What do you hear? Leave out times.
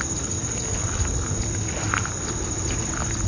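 Steady high-pitched chorus of crickets and other late-summer insects.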